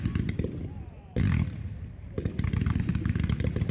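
Fireworks finale: ground-fired batteries of shots and comets going off in rapid succession, a dense string of sharp bangs. About one and a half seconds in there is one loud burst, then a short lull, and the rapid firing picks up again.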